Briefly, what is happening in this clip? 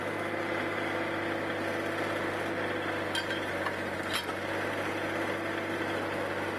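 An engine running steadily at an even speed, a constant hum with no revving. A few sharp knocks sound over it.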